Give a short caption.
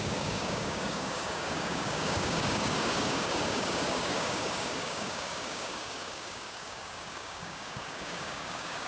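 Ocean surf breaking and washing up a sandy beach.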